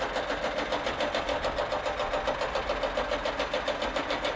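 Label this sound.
machine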